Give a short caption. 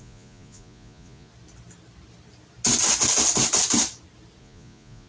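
Mostly quiet with a few faint clicks.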